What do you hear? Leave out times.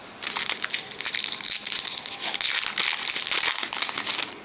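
Foil wrapper of a trading-card pack crinkling and crackling as it is handled and torn open.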